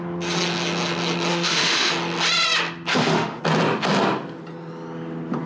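Cordless Ridgid brushless drill-driver running to drive a bolt: one long run of a couple of seconds, then three short bursts in quick succession as the fastener is snugged down.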